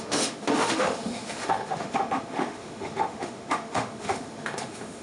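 A dozen or so light clicks and taps spread over the first five seconds as the bare LCD monitor panel is handled and its power cable is plugged in.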